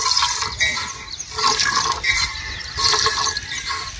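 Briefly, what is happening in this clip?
Cow being milked by hand: jets of milk squirting into a milk pail in a steady rhythm of short bursts, each with a faint ringing.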